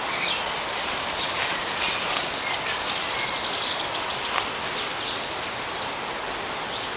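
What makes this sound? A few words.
outdoor ambience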